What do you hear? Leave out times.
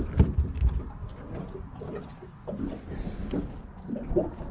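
Scattered knocks, taps and rustles of a landed bream and fishing gear being handled on a carpeted boat deck, over a steady low rumble.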